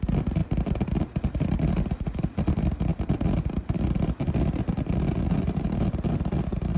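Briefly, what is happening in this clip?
Fireworks display fired from the ground.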